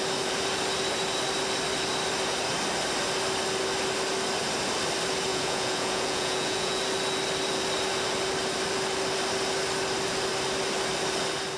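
Steady industrial noise on a glass-works floor beside the furnace: a constant rushing machinery din with a steady mid-pitched hum through it.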